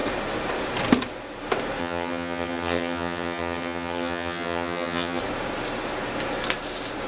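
Handling noises as electrical cords and a plastic condensate pump are moved about on a concrete floor: scattered light clicks and knocks, a sharp knock about a second in and a few more near the end, over a steady background noise.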